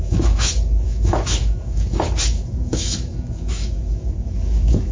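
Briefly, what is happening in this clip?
Kitchen knife cutting raw chicken breast on a plastic cutting board: irregular sharp taps of the blade striking the board, over a steady low hum.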